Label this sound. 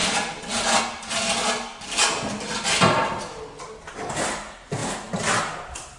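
trowel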